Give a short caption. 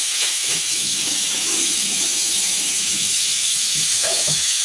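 Bathroom sink faucet running a thin, steady stream of water into the basin, with a few short knocks.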